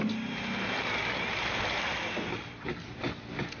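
Construction-site noise: a steady rushing sound for about two and a half seconds, then a few sharp knocks near the end.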